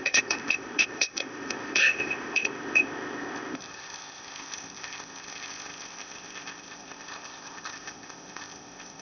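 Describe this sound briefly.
Metal spoon clinking against a stainless steel pot in a quick run as kimchi is scooped in.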